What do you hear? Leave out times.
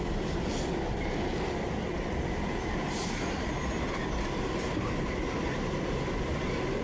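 A New York City subway car running, heard from inside: a steady rumble of wheels on the rails, a few sharp clacks, and a faint high wheel squeal.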